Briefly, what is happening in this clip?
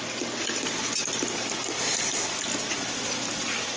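A person chewing food close to the microphone.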